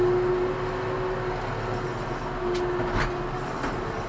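Ursus C-392 tractor engine running steadily, with an even hum.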